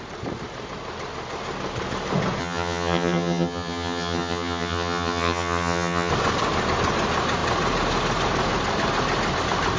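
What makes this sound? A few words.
diesel truck engine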